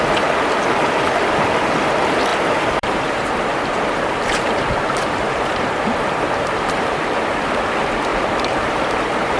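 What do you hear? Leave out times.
Shallow river running over stones, a steady rushing, with a few splashes and swishes of hands rinsing something in the water.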